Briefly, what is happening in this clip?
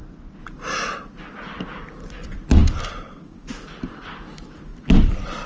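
Electrical cable being handled and stripped with wire strippers at a plastic junction box: four sharp clicks and knocks spread out.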